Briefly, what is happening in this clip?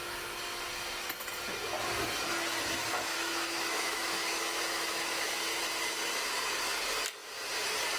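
Corded electric hair clippers running with a steady buzzing hum as they cut through a long beard.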